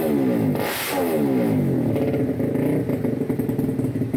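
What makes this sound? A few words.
motorcycle engine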